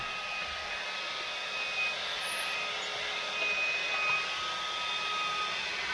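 Cordless handheld vacuum cleaner running steadily, a whine over the hiss of air as its nozzle sucks up dirt from the floor.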